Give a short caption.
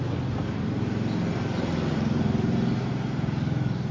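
A motor vehicle passing on a road.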